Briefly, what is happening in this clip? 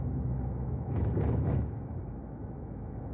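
Steady low rumble of road and engine noise inside a moving car.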